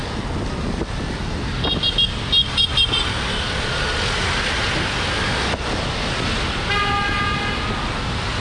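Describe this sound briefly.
Wind rush on the microphone and road noise from a scooter moving through slow traffic, with vehicle horns tooting.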